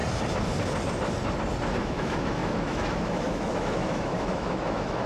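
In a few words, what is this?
freight train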